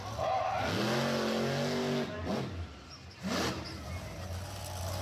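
Monster truck engine revving hard on the dirt, its pitch climbing and falling between throttle blips, with a few sharp loud bursts.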